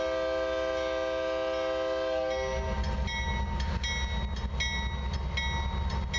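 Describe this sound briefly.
Air horn of a GE AC4400CW diesel locomotive sounding at close range over the deep rumble of its diesel engine as it passes.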